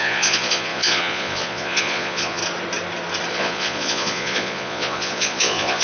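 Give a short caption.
Irregular metallic clicks and clinks as a blade is fitted onto a circular saw: the blade, flange washer and hex key being handled against the saw's guard and base plate.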